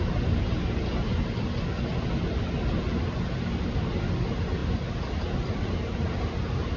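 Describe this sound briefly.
New York City subway train rolling over elevated track switches.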